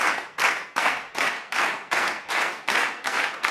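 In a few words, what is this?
clapping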